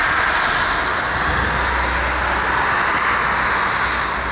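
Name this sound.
wind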